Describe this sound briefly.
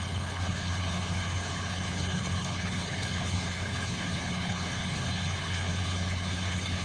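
Diesel-powered mobile crushing and screening plant running: a loud, constant deep drone of engines and machinery, steady throughout.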